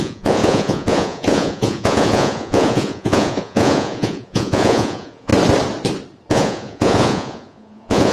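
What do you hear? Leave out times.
Fireworks going off in quick succession.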